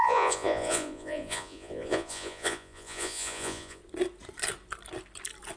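A short pitched vocal sound at the very start, then a person chewing a crunchy slice of raw vegetable, with irregular wet clicks and crunches from the mouth.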